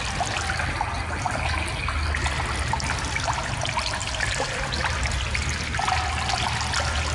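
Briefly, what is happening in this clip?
Water trickling steadily into a shallow rock-lined pool.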